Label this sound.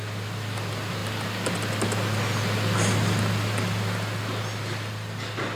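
noise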